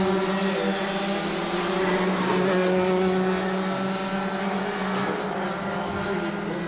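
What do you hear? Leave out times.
Several Rotax Max 125cc single-cylinder two-stroke kart engines running at racing speed as karts lap the circuit, a steady high buzz whose pitch rises and falls slowly.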